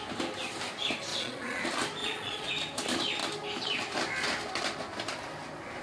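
Plastic packaging crinkling and rustling in irregular bursts as a clear plastic bag of coriander seed is pulled out of a white plastic courier mailer and handled, the seeds shifting inside the bag.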